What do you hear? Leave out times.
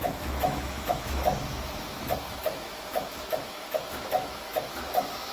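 RK3D tool-changer 3D printer printing.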